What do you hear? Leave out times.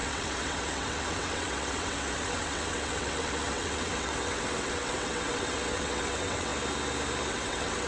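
Ninja countertop blender running steadily on high, blending soaked puppy kibble and water into a thick mush.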